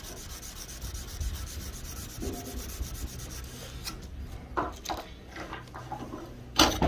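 Steel knife blade being hand-sanded with an abrasive block: quick, even rubbing strokes at first, then slower, uneven strokes with a few louder scrapes, the loudest about six and a half seconds in.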